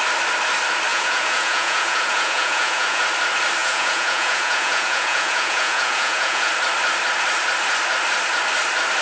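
Praga S5T truck's diesel engine running steadily after a cold start, a loud, even mechanical clatter.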